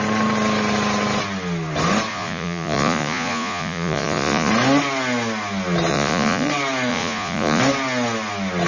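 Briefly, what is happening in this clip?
Suzuki RG500 Gamma's square-four two-stroke engine being blipped on the throttle while stationary.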